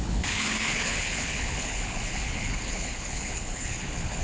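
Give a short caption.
Traffic and road noise heard from a car driving on a wet city street: a steady hiss of tyres.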